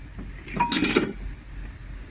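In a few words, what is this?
brake discs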